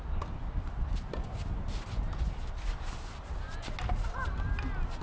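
Tennis ball struck by rackets during a doubles rally: a few sharp pops over a low rumble, the loudest, a volley at the net, about two-thirds of the way through.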